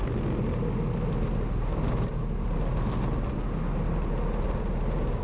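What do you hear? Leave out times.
Sodi RT8 rental go-kart engines, single-cylinder four-strokes, idle steadily while queued.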